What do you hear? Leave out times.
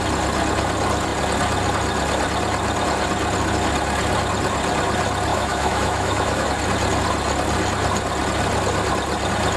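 Milling machine running, its cutter cutting into a metal block in a machine vice while the table is fed by handwheel: a steady motor hum with cutting noise.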